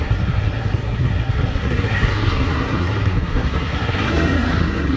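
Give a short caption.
A Honda CBR250R's single-cylinder engine running at low speed as the motorcycle rolls slowly over grass.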